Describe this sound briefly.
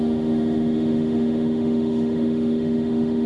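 Jet airliner engines droning steadily, heard inside the passenger cabin during the climb after takeoff: an even hum made of several held tones over a rushing noise.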